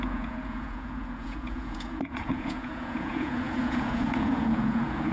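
Road noise of a vehicle in motion, picked up by a camera mounted on it: a steady low rumble and hum, with a few sharp knocks and rattles. The loudest knock comes about two seconds in.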